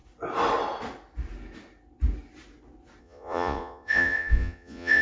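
A person breathing hard in sharp exhalations during a bodyweight plank exercise, with a few dull thuds on the floor. About three and a half seconds in, an interval timer gives two short high beeps a second apart, counting down the last seconds of the work interval.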